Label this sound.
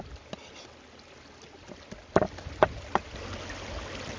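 meat cleaver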